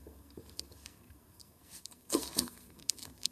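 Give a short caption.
Plastic courier mailer bag crinkling and rustling while a paperback book is handled.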